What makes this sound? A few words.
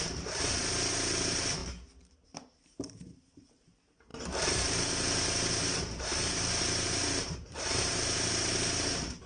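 sewing machine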